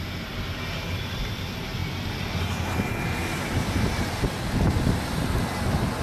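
Steady low rumble of a car driving in slow, busy traffic, heard from inside the cabin, with a few short low thumps a little past the middle.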